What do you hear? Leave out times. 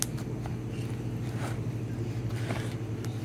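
Puffy slime being kneaded and poked with fingertips: soft squishes and small air-pocket pops.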